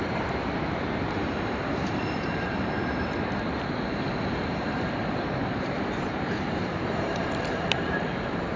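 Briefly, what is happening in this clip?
Steady, even background noise of a railway station platform under a glass roof.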